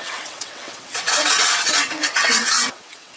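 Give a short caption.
Metal utensils clinking and scraping against metal dishes and pots: a single sharp clink.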